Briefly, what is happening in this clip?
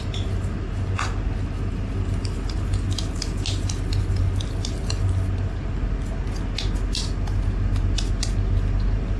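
Oiled hands working a soft, sticky sweet dough in a bowl and on a floured wooden board: handling noise with scattered light clicks and a few sharper taps, over a steady low hum.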